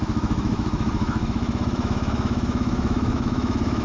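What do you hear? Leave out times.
The single-cylinder engine of a 2022 Kawasaki KLR 650 motorcycle running under way, heard from the rider's seat. Its note climbs slowly as the bike gathers speed after a turn.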